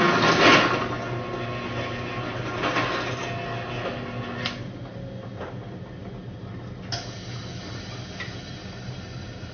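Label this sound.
power drill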